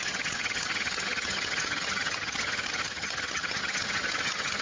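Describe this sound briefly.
Small home-built inline-twin four-stroke model engine, its valves mounted below the cylinders, running with a fast, even beat.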